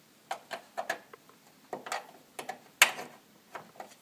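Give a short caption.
Irregular clicks and taps of a USB plug knocking against the back panel of a television as it is fitted into the port.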